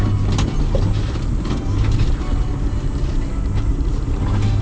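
Ford Bronco's engine running at low, steady revs as it crawls along a rocky dirt trail, heard from inside the cabin. Scattered clicks and knocks come from tyres on stones and the body and suspension working over the rough ground.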